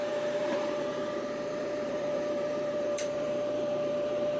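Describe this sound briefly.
Gas clothes dryer's blower fan running with a steady hum while its hot-surface igniter heats.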